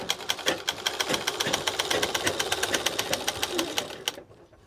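Mechanical sewing machine stitching fabric: a rapid, even clatter of needle strokes that stops about four seconds in.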